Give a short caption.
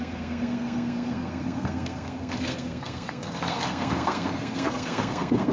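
Hyundai crawler excavator's diesel engine running steadily.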